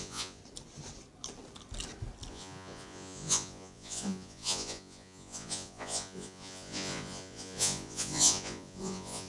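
Children chewing and biting into cheese-topped tortilla chips (nachos): irregular crisp crunches with a few louder bites.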